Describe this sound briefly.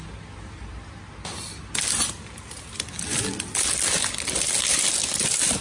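Plastic packaging crinkling and rustling in irregular bursts as small wrapped items are handled.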